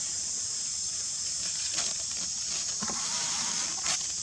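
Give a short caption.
Steady high-pitched insect drone in the forest.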